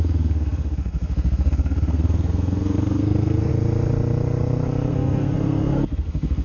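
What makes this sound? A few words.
motorcycle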